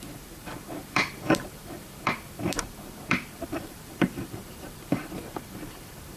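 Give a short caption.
Spark plug snapping as sparks jump its gap, fired by a 12-volt CDI ignition unit and spark coil: about ten sharp snaps at irregular intervals.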